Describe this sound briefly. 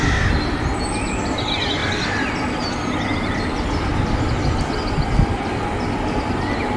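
Birds calling and singing, including crow-like caws, over a low outdoor rumble.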